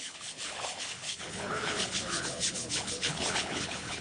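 A young elephant's hide being scrubbed by hand in shallow water: a rhythmic run of rasping scrub strokes, about four a second, starting about a second in.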